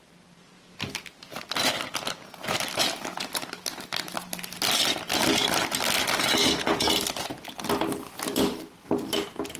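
Clear plastic bag crinkling as it is handled and opened, starting about half a second in, with a few sharp clicks of hard plastic camera mounts knocking together.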